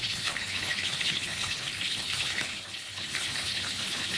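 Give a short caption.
Small whole fish (ikan cue) frying in hot oil in a wok: a steady sizzle with constant fine crackling.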